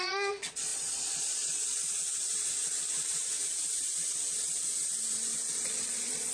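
Pancake batter sizzling as it is poured into a hot skillet: a steady high hiss that starts about a second in.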